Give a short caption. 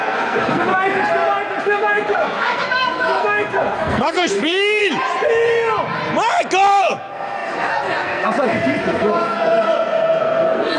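Spectators' and players' voices echoing in a large sports hall during an indoor football match, with thuds of the ball.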